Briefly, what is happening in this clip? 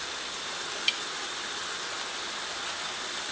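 Noodles, cabbage and pork sizzling in a frying pan as they stir-fry, a steady hiss.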